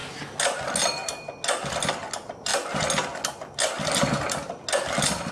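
Harbor Freight Greyhound 6.5 hp single-cylinder OHV engine, a Honda GX200 copy, being pull-started on full choke. About six quick recoil-starter pulls come roughly one a second, each a short rasp of rope and cranking engine. It tries to fire but won't keep running, which the owner puts down to stale gas.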